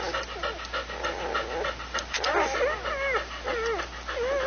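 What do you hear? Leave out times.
Newborn golden retriever puppies squeaking and whining while they nurse: many short high-pitched calls that rise and fall.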